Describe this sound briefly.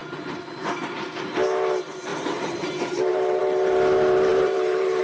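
Steam locomotive whistle blowing the level-crossing signal: two long blasts, a short one and a final long one, several notes sounding together over the running noise of the approaching train.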